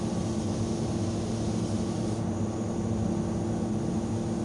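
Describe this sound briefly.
Paint spray booth ventilation running steadily: an even rush of air with a steady low hum.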